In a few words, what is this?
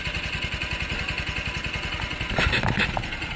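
motorcycle engine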